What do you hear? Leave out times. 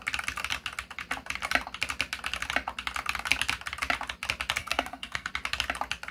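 Continuous fast typing on an Anne Pro 2 mechanical keyboard fitted with Krytox-lubed Glorious Panda tactile switches and felt and Thinsulate foam dampening inside the case. The key presses run as a dense stream of clicks.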